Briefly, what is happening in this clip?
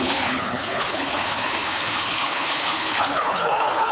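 BMW E46 drift cars at full throttle in a slide, engines revving up and down over and over as the drivers work the throttle, with tyres screeching and skidding throughout.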